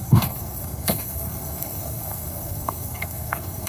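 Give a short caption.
Metal barbecue tongs clicking and knocking against ribs and a wire grill grate over a campfire: a few separate sharp clicks.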